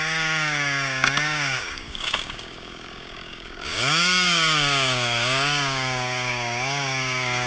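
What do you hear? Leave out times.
Top-handle chainsaw cutting into a maple trunk at high revs.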